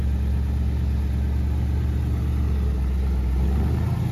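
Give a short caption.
Engine of a lifted mud truck running steadily under load as it crawls through deep creek mud.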